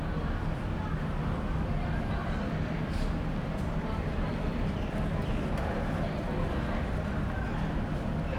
neoscenes: south entrance lecture hall
6 May, 10:31